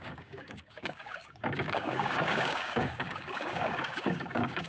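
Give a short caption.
Water sloshing and splashing against the hull of a small wooden outrigger canoe, with scattered knocks, as a hooked catch is hauled up alongside.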